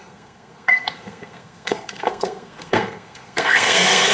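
KitchenAid Artisan stand mixer: a few light metal knocks as the dough hook is fitted, then about three and a half seconds in the motor switches on with a brief rising whine and runs steadily, the hook kneading bread dough.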